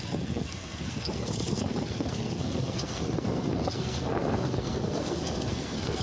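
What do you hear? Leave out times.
Freight train of empty coal wagons rolling past.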